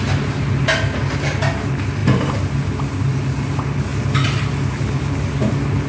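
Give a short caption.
A wooden spoon stirring a bubbling coconut-milk stew in a stainless steel pot.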